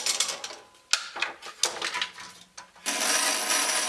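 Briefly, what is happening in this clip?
Irregular scraping strokes of hand work on wood.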